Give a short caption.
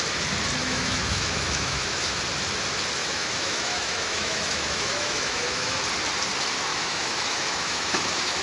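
Rain falling steadily, a dense even hiss.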